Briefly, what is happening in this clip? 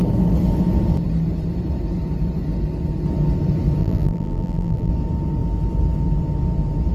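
Cabin noise of an Airbus A320-family airliner taxiing after landing: a steady low rumble of the jet engines and the wheels rolling.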